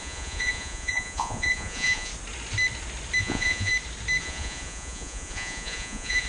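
Touch-sensitive LED desk lamp beeping at each tap on its touch controls as its brightness is stepped down and up. There are about ten short, high beeps at uneven spacing, several close together around the middle and a last one near the end.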